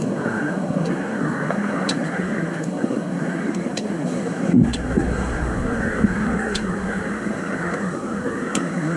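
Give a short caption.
A vehicle passing on the road.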